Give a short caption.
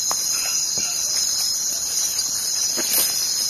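A steady, high-pitched chorus of night insects, with footsteps and the rustle of plants being brushed aside at irregular moments.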